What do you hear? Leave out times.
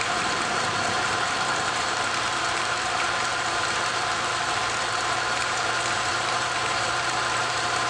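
South Bend 9-inch metal lathe running steadily on its 1/3 HP electric motor: an even mechanical whir from the motor and belt drive, with a constant hum.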